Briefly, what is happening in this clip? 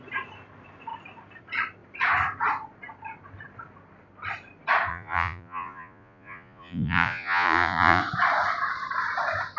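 Animal calls, many short and irregular ones in quick succession.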